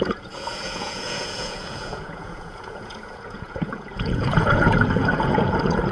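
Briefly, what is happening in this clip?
Underwater scuba breathing through a regulator.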